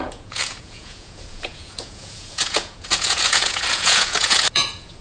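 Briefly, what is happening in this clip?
Thin plastic bag crinkling and rustling as it is handled.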